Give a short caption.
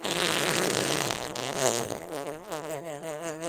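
Fart sounds.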